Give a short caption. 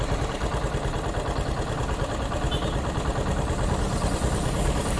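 TVS XL100 moped's small single-cylinder engine idling steadily.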